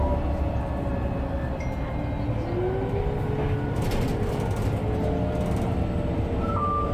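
Irisbus Citelis 18 articulated bus under way, heard from inside the passenger cabin: a steady low drivetrain rumble with whining tones from the engine and Voith automatic gearbox, one slowly falling, then a new whine rising about two seconds in. A few brief rattles come about four seconds in, and a steady high beep starts near the end.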